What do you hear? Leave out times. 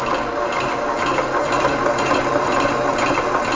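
Stand mixer running steadily at its top speed 6, a silicone-edged beater creaming butter and sugar in the bowl: an even motor whir with no change in speed.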